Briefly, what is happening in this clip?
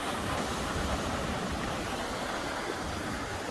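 Atlantic Ocean surf breaking onto the beach.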